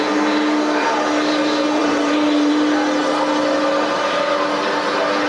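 Czech class 362 electric locomotive hauling a passenger train slowly past, its traction equipment giving a steady whine with a few tones rising slightly in pitch in the second half, over the running noise of the locomotive and coaches on the rails.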